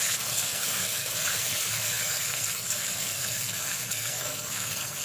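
Sliced onions frying in hot oil in a metal wok, just added and sizzling with a steady hiss that eases a little toward the end.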